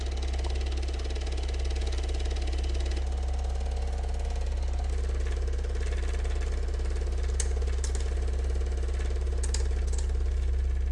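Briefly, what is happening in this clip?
Film projector running.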